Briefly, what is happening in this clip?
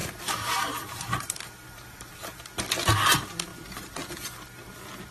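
Hands handling a cardboard model-kit box: fingers slide and rub on the card with small taps and clicks.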